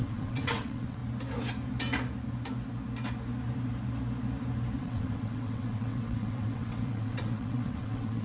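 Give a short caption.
A spatula scraping and tapping against a nonstick frying pan as marinated paneer cubes are stirred, in scattered clusters of strokes, over a steady low hum.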